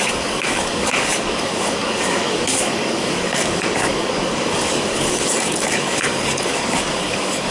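A metal spoon stirring flour and hot water into dough in a plastic bowl: soft scraping with scattered sharp clicks of the spoon against the bowl, the loudest about a half and one seconds in.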